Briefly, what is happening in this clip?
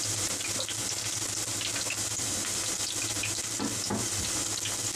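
Tempura frying in a pot of hot oil.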